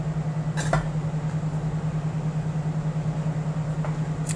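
Electric cooktop giving off a steady low hum that pulses rapidly while it heats a saucepan of sauce. About a second in, a metal whisk clinks against a steel pot, and a lighter tick follows near the end.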